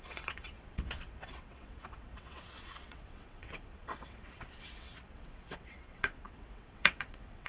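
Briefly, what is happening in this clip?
Paper being trimmed with scissors and handled: faint rustling and snipping with scattered light clicks and taps.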